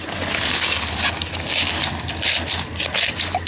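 A small metal hand trowel and gloved hand scraping loose, dry soil, with clods of earth crumbling and falling. It is a run of short gritty scrapes and crackles, with one longer scrape about half a second in.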